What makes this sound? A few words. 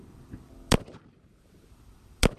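rifle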